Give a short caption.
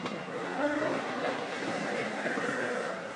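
Subaru Impreza's flat-four engine revving hard through a timed run, its pitch repeatedly climbing and dropping, with tyre noise on gravel and tarmac as the car passes.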